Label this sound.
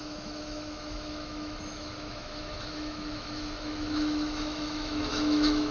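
train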